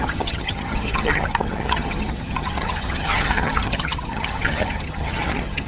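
Diluted dish-detergent solution swishing and lapping as it is stirred round a plastic basin with a red stirrer, with small irregular splashes and clicks.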